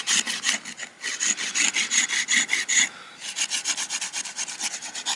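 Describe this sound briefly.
A stone flake scraping the bark off a green wooden stick in rapid rasping strokes, with a few short pauses.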